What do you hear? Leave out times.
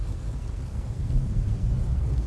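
Heavy rain pouring down steadily on a flooded street, with a strong low rumble underneath.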